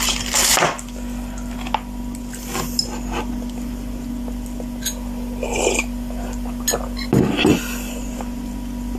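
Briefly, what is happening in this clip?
Eating handling sounds: a plastic bag crinkling and scattered clicks and knocks of a spoon against a mug.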